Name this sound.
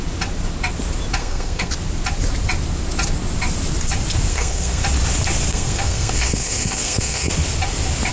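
ticking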